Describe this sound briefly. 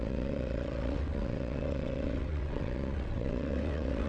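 Honda Africa Twin's parallel-twin engine running as the bike is ridden along a dirt trail, its pitch rising and falling with the throttle, with some clatter.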